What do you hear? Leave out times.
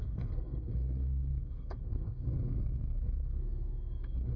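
Jeep Cherokee XJ engine running at low revs as it crawls over a rutted, rocky dirt trail, a steady low rumble with occasional knocks.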